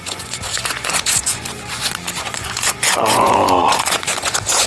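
Wrapping paper rustling and crinkling as presents are handled and unwrapped. A brief vocal sound, about a second long, comes about three seconds in.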